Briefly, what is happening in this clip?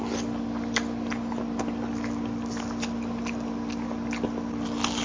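Chewing and crunching on crisp deep-fried shrimp toast (menbosha), with sharp little crackles scattered throughout, over a steady low mechanical hum.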